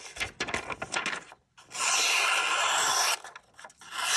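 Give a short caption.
Victorinox Evoke folding knife's clip-point blade slicing through a sheet of paper: about five long, hissing cutting strokes with paper rustling between them.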